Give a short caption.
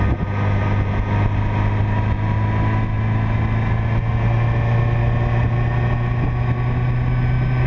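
Motorcycle engine running at a steady cruise, its note drifting slowly up and down in pitch with the throttle through the bends, over a continuous rush of wind and road noise.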